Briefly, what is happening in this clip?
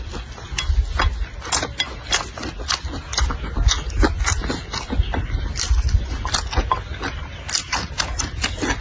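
Close-up chewing and mouth sounds of a person eating rice, with many short clicks and scrapes of wooden chopsticks against a ceramic bowl as the rice is pushed into the mouth.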